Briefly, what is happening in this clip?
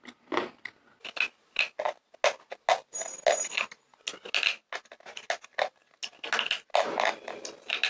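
Slate pencils bitten and chewed right at a clip-on microphone: a quick, irregular run of sharp crunches and crackles with short pauses.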